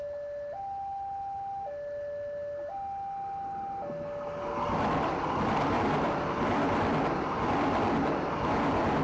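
Railway level-crossing alarm sounding a two-tone high-low signal, each tone held about a second. About four and a half seconds in, a passing KAI passenger train's coaches rush by loudly and the alarm goes on faintly beneath them.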